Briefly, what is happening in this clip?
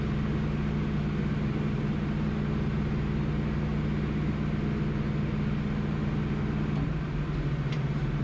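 New Holland TD75 tractor's diesel engine running steadily, heard from inside the cab while it drives the hydraulics that tip the grain trailer. Its note shifts a few times.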